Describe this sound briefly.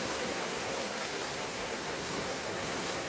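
Atlantic Ocean waves washing, a steady rushing sound that swells and eases slowly.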